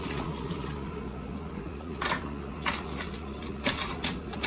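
Ice being broken up with a knife sharpener: about five sharp knocks and cracks, spaced unevenly, from about halfway through.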